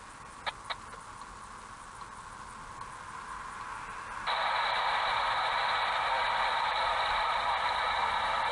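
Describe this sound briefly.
Steady road and cabin noise of a car accelerating along a highway, heard from inside.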